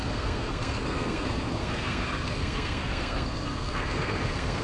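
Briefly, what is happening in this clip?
Steady wind rush and rumble on an action camera's microphone as a mountain bike rides the trail, with tyre noise underneath.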